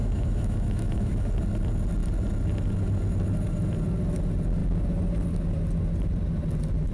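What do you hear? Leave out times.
Boeing 737 cabin noise just after touchdown.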